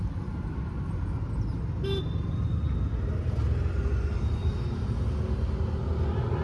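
Steady rumble of road traffic, growing a little louder toward the end, with one short car-horn toot about two seconds in.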